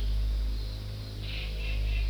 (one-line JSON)
{"title": "綠屋民宿, 桃米生態村 - Frogs sound", "date": "2015-04-28 22:07:00", "description": "Frogs sound, at the Hostel", "latitude": "23.94", "longitude": "120.92", "altitude": "495", "timezone": "Asia/Taipei"}